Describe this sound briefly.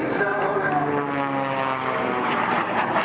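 A small aerobatic biplane's propeller engine running at high power during a manoeuvre.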